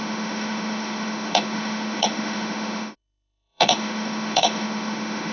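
Computer mouse clicks: two single clicks, then two quick double clicks, over a faint steady hum.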